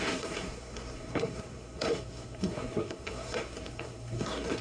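Scattered light clicks and taps as a plastic makeup palette case is handled, about nine in irregular succession, the sharpest a little after three and a half seconds in.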